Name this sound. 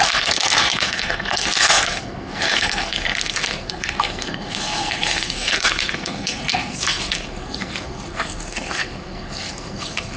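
plastic bag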